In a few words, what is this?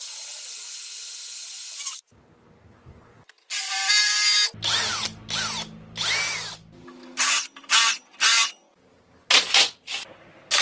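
cordless drill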